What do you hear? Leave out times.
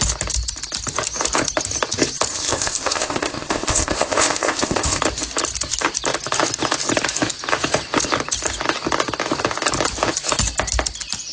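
Rapid tapping and scratching of long paper fake nails on a handmade paper laptop keyboard, a dense run of light clicks with paper rustle.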